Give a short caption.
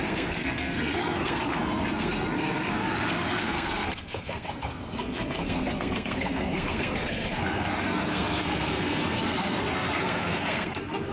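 Pakistan Railways diesel-electric locomotives passing slowly at close range, the diesel engines running steadily over the noise of wheels on rail.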